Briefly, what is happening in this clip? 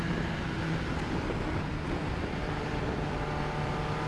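Sport motorcycle engine running in fifth gear at highway speed under a heavy rush of wind, its note easing slowly downward as the bike slows.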